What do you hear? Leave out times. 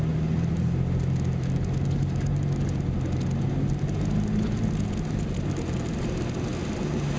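Off-road 4x4's engine revving up and down as it drives through a shallow river, with water and mud spraying and splashing against the body. The revs rise and fall in short blips.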